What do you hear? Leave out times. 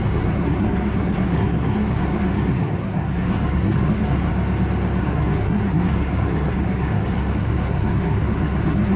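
A narrowboat's inboard diesel engine running steadily as the boat moves along.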